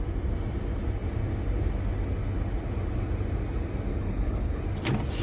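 Steady low rumble of a running car heard from inside its cabin, with a sharp click about four and a half seconds in.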